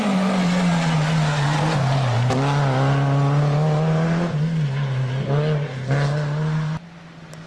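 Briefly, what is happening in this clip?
Rally cars passing one after another, their engines revving hard, the pitch rising and falling as they brake, change gear and accelerate out of corners. The sound cuts off abruptly between cars a couple of times.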